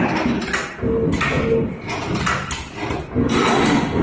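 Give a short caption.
Cable stripping and crimping machine cycling: repeated clicks and mechanical clatter from its stripping and crimping mechanism.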